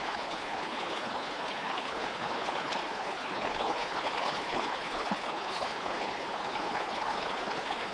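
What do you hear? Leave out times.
Steady rushing of a small freestone mountain stream running over its bed.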